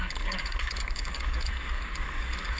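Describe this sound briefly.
Downhill mountain bike ridden fast down a dirt trail, heard from a helmet-mounted camera: a steady low rumble of wind and tyre noise, surging with speed, with frequent knocks and rattles as the bike hits bumps.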